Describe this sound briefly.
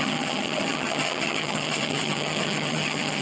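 Steady, heavy rainfall, an even rushing hiss of rain.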